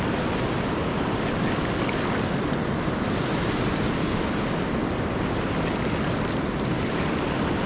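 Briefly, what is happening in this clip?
Steady wind rumbling on the microphone, mixed with the wash of surf.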